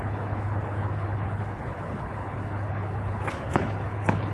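A steady low hum of outdoor background noise, with two sharp snaps about half a second apart near the end.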